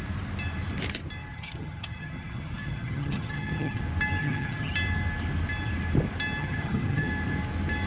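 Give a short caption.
Slow diesel freight train led by EMD F9-series cab-unit locomotives approaching and rolling past, engines running with a steady high whine.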